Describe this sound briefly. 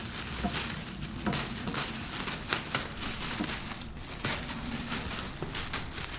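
Plastic sleeve crinkling and rustling as it is cut with scissors and pulled open.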